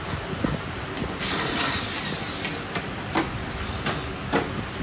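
Parts of a mini cut-off saw being taken apart by hand: light clicks and knocks of plastic and metal pieces, with a rasping slide of about a second and a half, about one and a half seconds in, as parts are worked loose.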